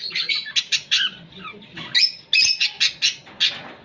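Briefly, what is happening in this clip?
A flock of caged budgerigars and lovebirds chirping and chattering nonstop in high, shrill calls.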